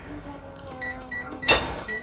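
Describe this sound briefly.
Panasonic top-loading washing machine's control panel beeping as its buttons are pressed: several short, high, single-pitch beeps.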